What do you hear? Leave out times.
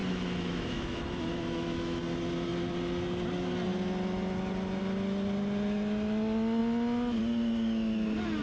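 Honda CBR600RR's inline-four engine under the rider, with wind rush, accelerating and cruising.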